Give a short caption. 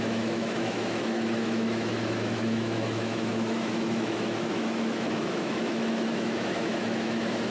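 New York City Subway R160-series car standing at the platform with its doors open.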